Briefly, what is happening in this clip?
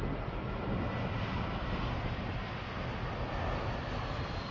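Jet airliner passing low overhead.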